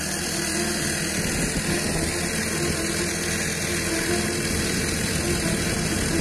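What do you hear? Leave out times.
Small petrol engine of a motorised mountain bike running steadily under way.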